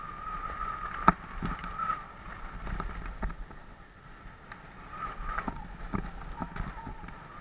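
Mountain bike riding fast down a gravel trail: rolling rumble from the tyres, with rattles and knocks over bumps, the sharpest about a second in. A buzzing rises and fades twice.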